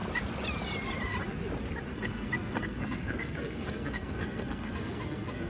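Mixed flock of mallard ducks and gulls calling at close range, a run of short repeated calls over a steady rush of wings and water.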